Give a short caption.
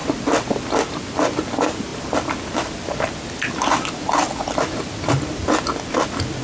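Close-miked chewing of crisp raw red bell pepper.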